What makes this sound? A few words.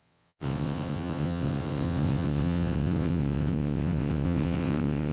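boat engine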